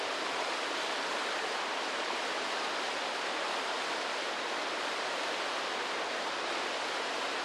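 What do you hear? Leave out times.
Steady rush of a waterfall, an even unbroken roar of falling water.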